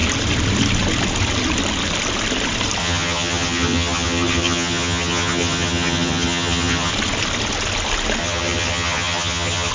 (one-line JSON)
{"title": "Utena, Lithuania, hidden streamlets", "date": "2022-02-03 15:20:00", "description": "Sennheiser ambeo headset. Standing at the hidden streamlets", "latitude": "55.49", "longitude": "25.59", "altitude": "106", "timezone": "Europe/Vilnius"}